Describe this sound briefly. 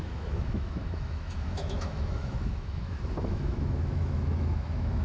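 Busy road traffic: motorbike and car engines running and passing in a steady low rumble.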